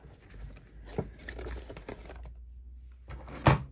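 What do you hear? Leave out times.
Paper envelopes and cash being handled.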